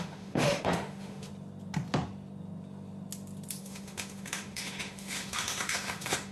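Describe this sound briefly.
Chef's knife chopping an onion on a plastic chopping board.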